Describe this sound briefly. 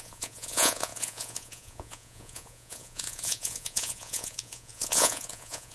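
Crinkly wrappers of Topps Heritage baseball card packs being torn open by hand and the cards handled: irregular crinkling, with a few louder sharp rips scattered through it.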